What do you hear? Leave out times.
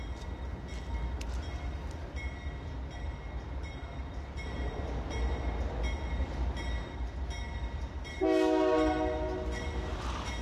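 Approaching Union Pacific diesel freight locomotive: a steady low rumble with a faint regular clicking.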